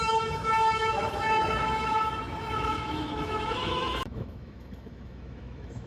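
A loud, horn-like sustained tone with several pitches, lasting about four seconds, then cut off abruptly.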